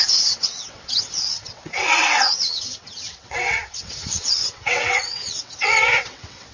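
Birds chirping, with several short wavering cries, each under a second, about one a second from two seconds in.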